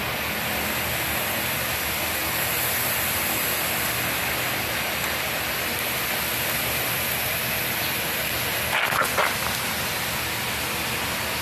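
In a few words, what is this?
ambient noise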